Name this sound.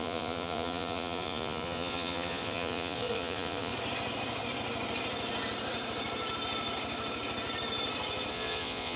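circular saw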